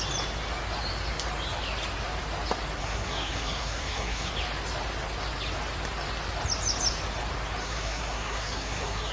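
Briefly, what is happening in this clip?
Night animal calls.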